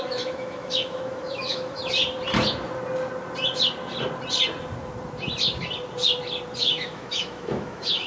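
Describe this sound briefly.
A flock of house sparrows chirping, a dense run of short, repeated chirps from many birds at once.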